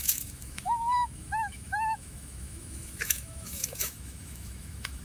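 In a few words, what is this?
monkey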